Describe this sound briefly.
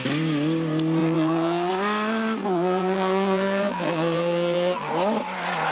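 Rally cars driven flat out on a tarmac stage, one after another, engines revving up and dropping back sharply again and again through gear changes.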